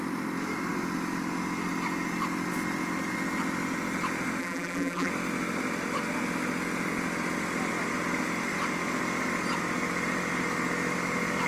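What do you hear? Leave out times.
Blue compact utility tractor's engine running steadily at idle.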